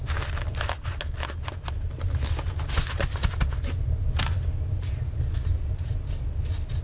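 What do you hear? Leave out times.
Hand-tool work: a run of scrapes, clinks and knocks in uneven clusters, over a steady low rumble.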